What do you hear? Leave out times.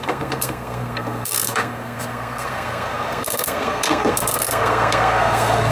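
Hand ratchet clicking in short runs as a screw is driven in.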